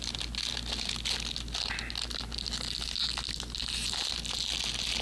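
Plastic wrapper of a stroopwafel being opened by hand, crinkling and tearing in a run of irregular crackles.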